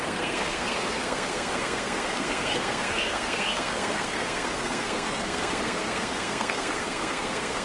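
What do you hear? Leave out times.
Steady low hiss of background noise, with faint high chirps a few times.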